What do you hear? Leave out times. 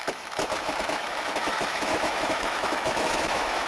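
A massed Kerala temple fireworks barrage (vedikettu): countless explosions overlapping so fast they merge into one continuous din of bangs and crackle.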